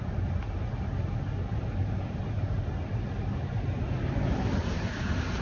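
Car driving over a bridge: steady low road rumble. Near the end a broad rushing hiss rises over it.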